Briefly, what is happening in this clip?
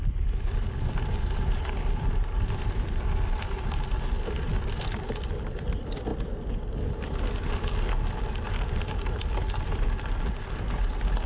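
Gravel bike rolling over a rocky dirt trail: the tyres crunch over gravel and rock, with a continuous run of small rattles and ticks from the bike. Wind buffets the microphone, giving a steady low rumble underneath.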